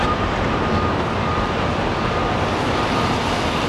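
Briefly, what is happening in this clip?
Steady rumble of wind on the microphone mixed with city street traffic, with a faint thin whine held through most of it.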